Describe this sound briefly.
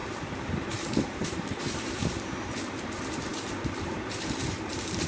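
Plastic packaging rustling and crinkling in irregular short bursts as earring cards are handled, over a steady low background hum.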